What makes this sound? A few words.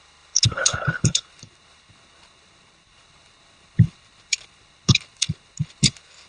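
computer keyboard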